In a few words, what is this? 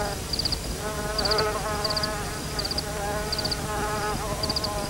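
cricket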